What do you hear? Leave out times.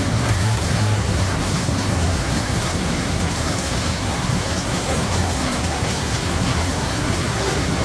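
Steady rain falling, an even hiss of drops with a low, uneven rumble of gusty wind underneath.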